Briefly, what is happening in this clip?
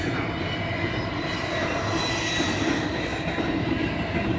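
A double-stack container train's well cars rolling past: a steady rumble of steel wheels on rail, with wheels squealing in several held high tones.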